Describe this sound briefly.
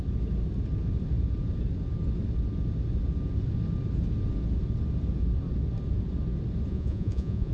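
Steady low rumble inside an Embraer 190 airliner's cabin in flight: the noise of its turbofan engines and the airflow, with a faint steady high tone throughout.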